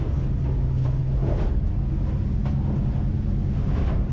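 Boat engine running at speed, a steady low drone heard from inside the wheelhouse, with water rushing past the hull and now and then a splash of spray as it runs through choppy water.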